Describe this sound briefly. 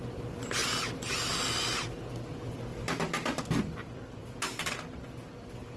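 Cordless 3/8-inch impact wrench run in three short bursts on the bolts of a planter wheel, taking out loose bolts.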